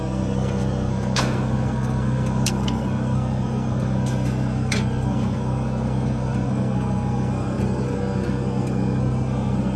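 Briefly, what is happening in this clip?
An engine running steadily at an even speed, with a few sharp clicks or knocks over it.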